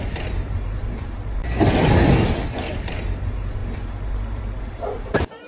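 Delivery van running on a gravel yard: a steady low engine rumble with two louder rushing surges. It breaks off with a sharp click about five seconds in.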